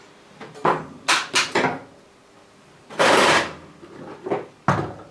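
Hands handling a cassette deck's stripped transport mechanism and loose parts on a workbench: a few light clicks and knocks in the first two seconds, a louder noisy rush lasting about half a second a little past the middle, and two more knocks near the end.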